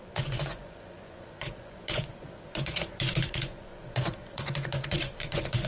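Typing on a computer keyboard: keystrokes come in quick runs separated by short pauses.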